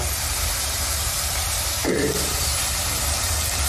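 Mixed vegetables cooking in oil in a covered pan, giving a steady soft sizzle. A short louder sound breaks in about two seconds in.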